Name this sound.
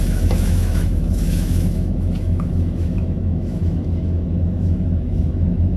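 chopsticks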